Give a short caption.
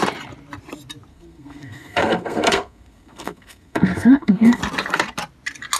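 Small plastic dollhouse furniture pieces being handled and set down on a plastic dollhouse floor: a few sharp plastic clacks and taps.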